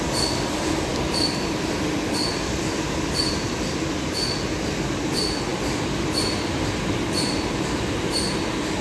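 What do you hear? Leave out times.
Automatic car wash heard from inside the car: rotating brushes scrubbing over the windscreen and body amid water spray and a steady machine hum.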